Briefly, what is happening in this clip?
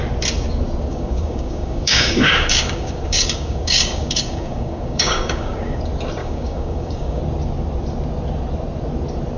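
Hand tools and metal hardware clicking and clinking while the transmission crossmember bolts are worked loose: scattered single clicks.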